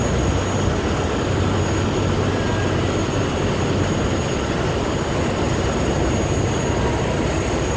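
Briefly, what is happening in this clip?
A fast boat's engine running steadily at speed under the rush of its churning wake.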